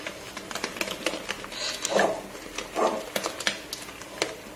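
Spatula stirring whipped cream into a mousse base in a glass bowl: faint soft mixing sounds with scattered light clicks of the spatula against the glass.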